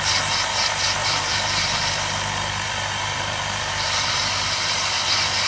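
Small bench lathe running steadily while a model diesel's cylinder liner is worked by hand on a spinning brass grinding arbor, giving a high scraping that pulses several times a second and weakens for a moment in the middle. The bore is being ground out to a smooth finish and slight taper for a good compression seal.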